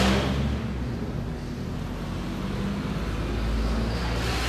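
Road traffic: a steady low engine rumble, with passing vehicles swelling up at the start and again near the end.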